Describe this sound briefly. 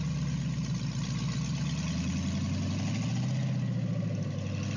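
Off-road rock crawler's engine working hard up a steep climb.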